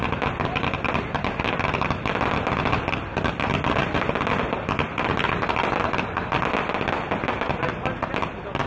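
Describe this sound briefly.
Fireworks crackling and popping in a rapid, dense run of sharp reports.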